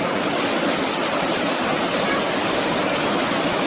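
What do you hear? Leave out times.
Steady rush of water pouring down small rocky cascades into a river pool, an unbroken even hiss.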